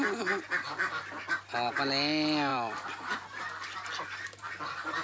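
A flock of white laying ducks calling, a continuous chatter of many overlapping short quacks, heard most plainly in the second half under a man's few words.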